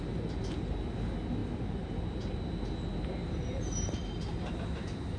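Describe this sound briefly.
Alstom C830 metro train's motor car heard from inside as it brakes into a station and comes to a stop.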